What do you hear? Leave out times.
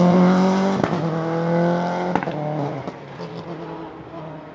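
2001 Subaru Impreza S7 WRC rally car's turbocharged 2.0-litre flat-four accelerating hard past, its pitch rising.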